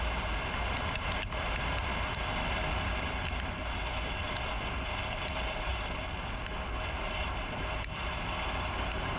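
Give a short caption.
Motorcycle on the move.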